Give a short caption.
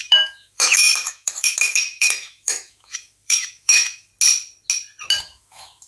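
A metal spoon clinking and scraping against a glass bowl as yogurt and wheat starch are stirred together.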